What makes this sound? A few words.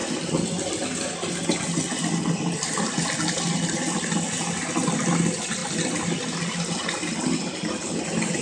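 bath water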